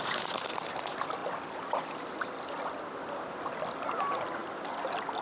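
Small waves washing on a sandy shore: a steady, gentle rush of water, with scattered light clicks and taps in the first second and a half.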